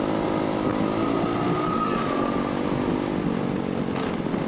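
Motor scooter engine running steadily while riding along at cruising speed.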